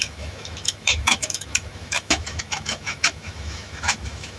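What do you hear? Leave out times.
Metal vegetable peeler scraping the skin off an eggplant: faint, irregular short scrapes and clicks, one stroke after another.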